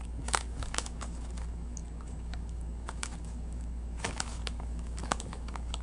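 Scattered crinkles and sharp crackles of a plastic cotton candy package being handled while cotton candy is pulled off by hand, loudest about half a second in, over a steady low hum.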